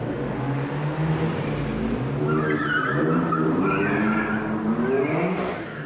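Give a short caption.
A car engine running with squealing tyres.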